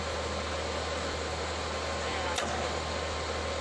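An engine running steadily, most likely the machine lifting the concrete septic tank. A single sharp click or clank comes about two and a half seconds in.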